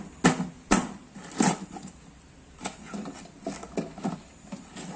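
Fingers jab at and tear through a printed paper sheet, giving sharp taps and tearing crackles: three loud strikes within the first two seconds, then smaller crinkles and pops.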